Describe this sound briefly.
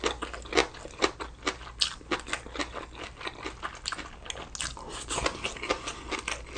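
A person chewing and crunching food.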